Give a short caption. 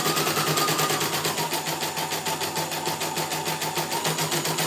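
CNY E900 computerized embroidery machine stitching a design, its needle running at a fast, even rate, with a motor whine that steps up and down in pitch a few times.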